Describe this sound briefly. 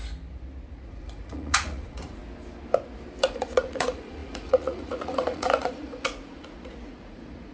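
Utensils clicking and clinking against cookware.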